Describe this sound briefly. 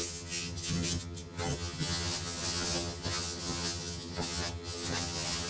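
Packing paper rustling and things being handled, with a few knocks on a hard surface.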